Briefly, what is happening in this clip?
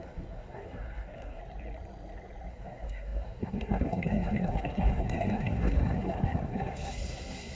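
Scuba diver breathing through a regulator underwater. Each breath is a short sharp hiss on the inhale.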